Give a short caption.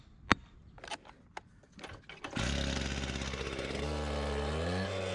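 A hammer taps concrete retaining-wall blocks again and again as the first course of a fire pit is set level.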